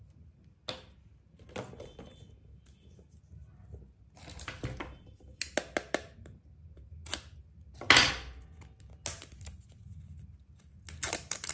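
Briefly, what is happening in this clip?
Hands handling and opening small plastic toys and candy packaging: plastic clicks and taps.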